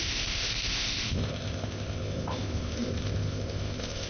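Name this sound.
frying meat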